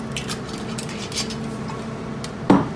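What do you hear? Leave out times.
Gin poured from a frosted bottle over ice into a copper shaker tin, a light trickle with small ice crackles.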